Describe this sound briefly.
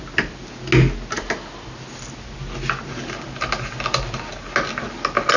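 Scattered small metallic clicks and taps of hand tools working the one-way anti-tamper screws out of a Crosman 2250 air rifle.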